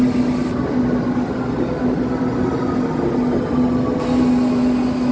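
Berlin U-Bahn U8 train moving along the underground station platform: steady train running noise with a constant hum.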